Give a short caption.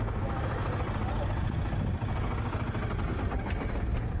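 City street ambience: a steady low rumble of traffic, with faint, indistinct voices of passersby now and then.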